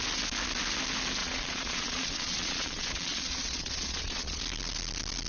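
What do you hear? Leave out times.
Racing kart's Briggs & Stratton Animal four-stroke engine running hard at racing speed, heard from a camera mounted on the kart, with a dense rush of wind and tyre noise over it.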